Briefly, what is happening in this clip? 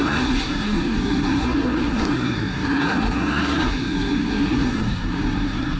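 Motocross bike engine heard from on board, revving up and dropping back over and over as the rider accelerates, shifts and shuts off along the dirt track.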